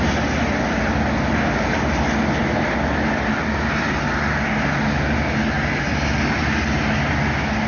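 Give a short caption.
Loud, steady rumble and rushing noise of a moving train, unbroken throughout.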